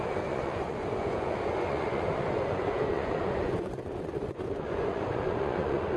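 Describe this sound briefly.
Steady rush of wind on the microphone from fast airflow over a Moyes Litesport hang glider in a high-speed glide.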